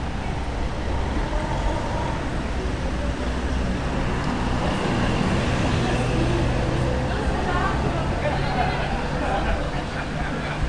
Slow walking down fast food street.
Recorded with Zoom H5 + AKG C568 B
7 June, 13:52